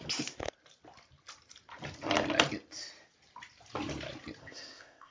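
Soapy water sloshing and splashing in a plastic bucket as hands scrub a wet puppy, in irregular bursts, loudest about two seconds in.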